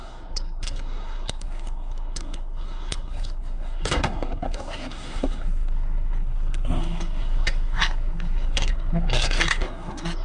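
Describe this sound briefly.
A car jack and tire tools being put away: a series of metal clinks, knocks and scrapes, over a steady low hum.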